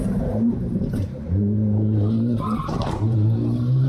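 Rally car's engine pulling hard as it accelerates away, climbing in pitch. It dips briefly about three seconds in, then climbs again.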